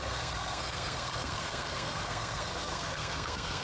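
Ornamental fountain's water jet splashing steadily down into its stone basin, with a low rumble underneath.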